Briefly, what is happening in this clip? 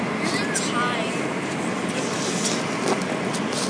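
Steady airliner cabin noise at cruise: the even rumble of engines and airflow heard from inside the cabin.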